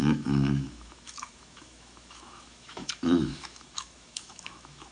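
A person chewing food close to the microphone, with small wet mouth clicks. Two short hums from his voice come just after the start and about three seconds in.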